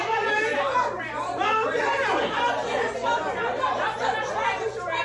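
Many people talking over one another in a crowded room: overlapping party chatter with no single voice standing out.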